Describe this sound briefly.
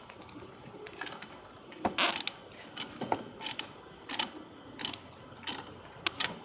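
Ratchet wrench with a 10 mm socket clicking in irregular strokes as it loosens a battery terminal clamp nut, disconnecting the car battery.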